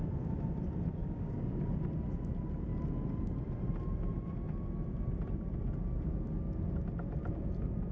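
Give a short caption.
Airbus A330's Rolls-Royce Trent 700 engines spooling up for the takeoff roll, heard from inside the cabin.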